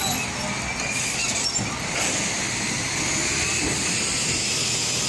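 A motor vehicle running close by: a steady noise with a faint high whine that drifts up and down over it.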